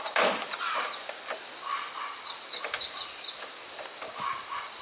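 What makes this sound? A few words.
bamboo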